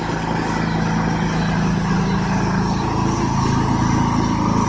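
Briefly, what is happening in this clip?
Riding lawn mower engine running steadily while pulling a refrigerator across the grass on a tow rope.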